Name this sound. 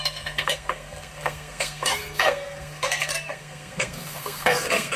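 barbecue parts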